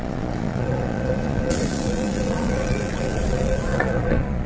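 MTR M-train doors closing at a station platform: a steady warning tone sounds for about three seconds over a hiss, then the doors and platform screen doors knock shut near the end.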